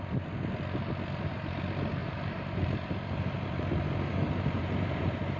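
Valtra A950R tractor's diesel engine running steadily under load as it pulls a 14-disc intermediate disc harrow through the soil, growing slightly louder as the tractor comes closer.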